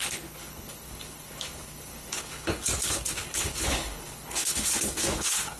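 A cleaver cutting down through a slab of chewy pecan candy, heard as several short clusters of knocks and scrapes against the surface beneath, the busiest a little before the end.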